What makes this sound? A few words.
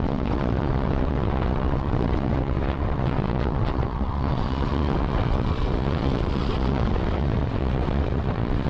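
traffic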